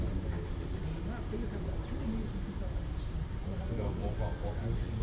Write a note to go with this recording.
Berlin Buch, Am Sandhaus, edge of the road, night ambience, men talking on a balcony, someone dumps waste, crickets, it's warm and humid, (Sony PCM D50, Primo EM172)